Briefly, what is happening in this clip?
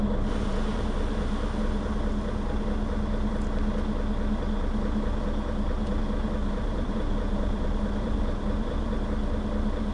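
Mercedes-Benz Citaro facelift city bus idling while standing still, heard from behind at the engine end: a steady engine drone with a strong, even hum.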